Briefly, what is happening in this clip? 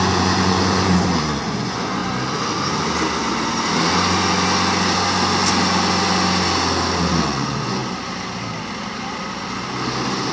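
Engines of a tracked tractor and a combine harvester running hard as the tractor hauls the combine out of deep mud.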